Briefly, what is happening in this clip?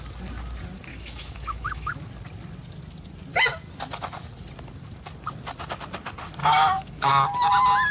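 Domestic geese honking at intervals, with short high calls between the louder honks. A single sharp knock, the loudest sound, comes late on.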